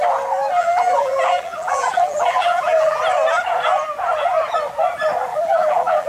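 A pack of beagles baying together, many drawn-out cries overlapping without a break, as the hounds run a rabbit.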